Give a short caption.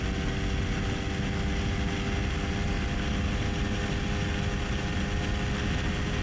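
1966 Lambretta SX 225 Mugello scooter's single-cylinder two-stroke engine running at a steady cruise.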